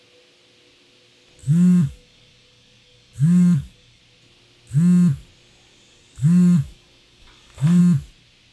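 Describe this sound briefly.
Smartphone vibrating on a wooden countertop for an incoming call.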